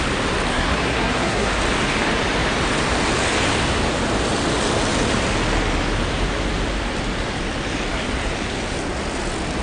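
Steady rumble and hiss heard inside the passenger cabin of a LiAZ-5292.22 city bus, with no single event standing out.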